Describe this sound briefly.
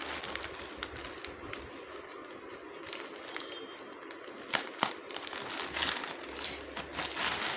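Plastic courier mailer bag crinkling and crackling as hands grip, turn and squeeze it, with scattered sharp crackles.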